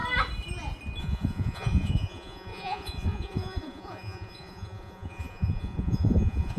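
Wind chimes ringing: many clear tones at different pitches, each struck and left to ring, overlapping one another. Underneath runs a low rumble that grows louder near the end.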